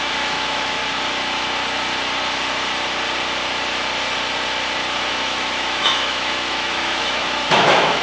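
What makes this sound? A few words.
hood panel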